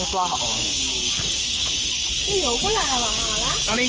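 Snatches of people's voices, a short utterance about half a second in and a longer one near the end, over a steady hiss.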